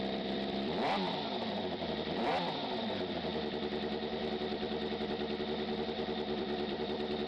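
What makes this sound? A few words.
motorcycle engine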